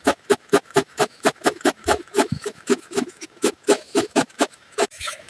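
Red coloured pencil scratching on paper in quick back-and-forth shading strokes, a faint even rhythm of about six strokes a second that thins out about four and a half seconds in.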